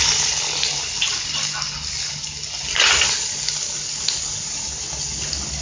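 Hot oil and water sizzling in a metal pot as small raw crabs are dropped in on top of onions and spices, with clicks of shells against the pot and a louder clatter about two and a half seconds in.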